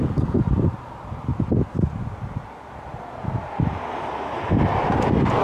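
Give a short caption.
Wind buffeting the microphone in irregular low gusts over a steady rushing hiss.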